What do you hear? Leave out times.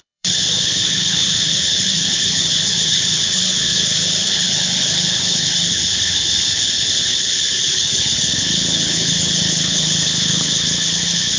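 Steady insect chorus, an unbroken high buzzing hiss.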